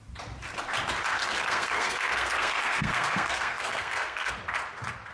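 Audience applauding, building over the first second and dying away near the end, with a low thump about three seconds in.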